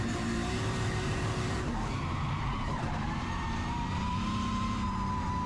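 Nissan S15 Silvia drift car's turbocharged 2JZ straight-six running under throttle through a drift, with tyres skidding and squealing. The sound changes character about one and a half seconds in.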